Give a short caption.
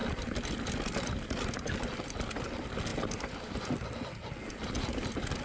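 Cube Stereo 170 Race full-suspension enduro mountain bike riding fast down a rooty, rocky trail: knobby tyres rumbling over roots and rock slabs, with a constant dense clatter and knocking from the bike.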